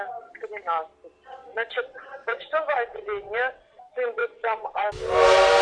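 Voices talking over a phone line. About five seconds in, a loud, steady whistle-like tone with many overtones cuts in abruptly and becomes the loudest sound.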